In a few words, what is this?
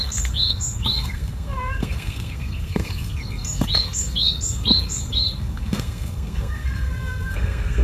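bird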